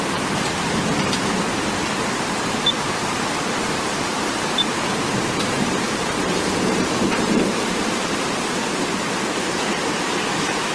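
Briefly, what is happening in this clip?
Heavy rain falling steadily in a thunderstorm, with a low rumble of thunder underneath.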